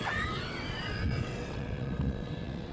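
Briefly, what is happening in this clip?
Radio-controlled electric ducted fan jet taking off.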